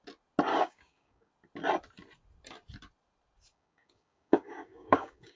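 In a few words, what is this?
shave hook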